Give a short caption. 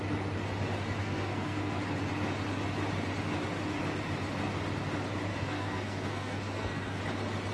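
Automatic disc-feeder packing line running.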